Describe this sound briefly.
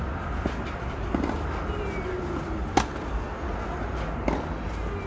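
Tennis ball struck by rackets during a doubles rally on a clay court.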